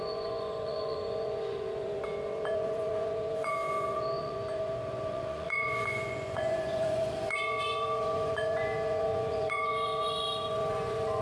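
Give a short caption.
VENUS-44 wind chime, six long aluminium-alloy tubes 44 mm across, ringing as its striker knocks the swinging tubes.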